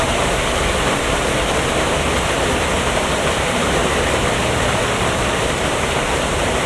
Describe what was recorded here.
ablaufendes wasser, resonierend aus kanalschacht uaf fussgängerweg, morgens, soundmap nrw: social ambiences/ listen to the people - in & outdoor nearfield recordings